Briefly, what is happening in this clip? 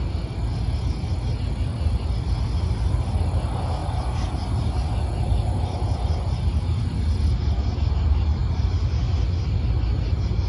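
Night insects, crickets, chirping in a steady pulsing chorus over a low, steady rumble.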